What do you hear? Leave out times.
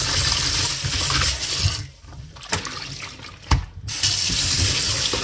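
Kitchen tap running onto a silicone cake mould as it is rinsed by hand in a stainless-steel sink.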